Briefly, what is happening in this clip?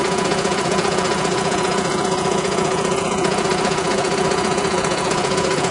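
CNY E900 computerized embroidery machine stitching a test design at steady speed.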